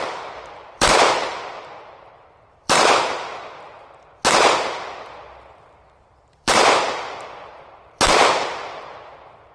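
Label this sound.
pistol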